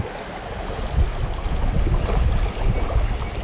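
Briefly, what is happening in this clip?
Small creek running and trickling.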